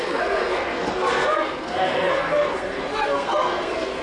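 Indistinct background chatter of several people talking in a shop, with no single clear voice.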